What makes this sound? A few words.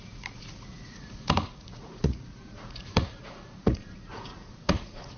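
knock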